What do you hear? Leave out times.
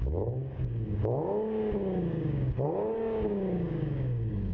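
Nissan 370Z's 3.7-litre V6 running through Z1 high-flow catalytic converters and an Invidia Gemini exhaust.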